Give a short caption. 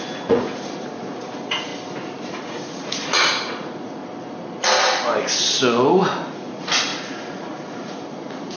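Powder-coated steel ATV snow plow blade and its push-tube frame clanking as they are flipped over and fitted together: a string of separate sharp metal knocks.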